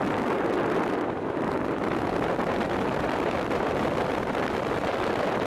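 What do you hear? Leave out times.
Wind rushing over the microphone of an action camera mounted on the outside of a moving BMW Z3 convertible: a loud, steady rush with no clear engine note.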